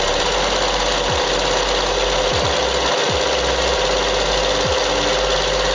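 Sewing machine running steadily with its bobbin winder engaged, spinning a bobbin to wind thread onto it; the just-repaired winder is turning properly again.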